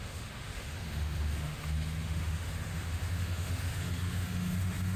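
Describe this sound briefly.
Backyard koi pond waterfall splashing and trickling steadily, with a steady low hum underneath.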